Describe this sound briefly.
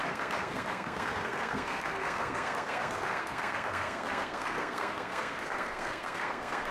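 An audience applauding, dense and steady.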